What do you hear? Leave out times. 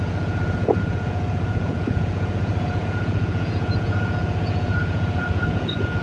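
Steady running drone of the car ferry Sound of Seil under way: a constant hum with a couple of held tones over a rushing background.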